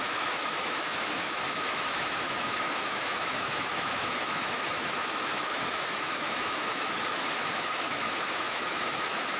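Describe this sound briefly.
Heavy rain falling steadily, an even hiss of drops on roofs and ground that neither builds nor eases.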